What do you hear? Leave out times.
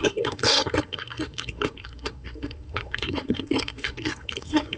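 Close-up eating sounds: baked oysters slurped off the half shell and chewed with wet smacking clicks throughout.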